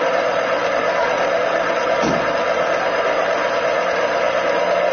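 Small electric citrus juicer motor running steadily, its spinning reamer squeezing fruit, with a brief knock about one and a half seconds in.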